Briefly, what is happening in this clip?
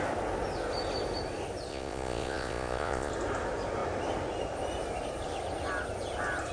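Open-air ambience: a steady wind rush.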